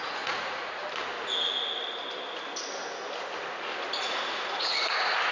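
Basketball bouncing on a hardwood court at the free-throw line, with short high squeaks and crowd chatter in an echoing sports hall. About four and a half seconds in, the crowd noise swells and gets louder.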